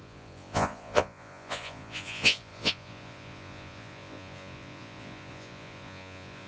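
Five or six knocks and bumps in the first three seconds as the phone is handled and set down, then a steady low refrigerator hum.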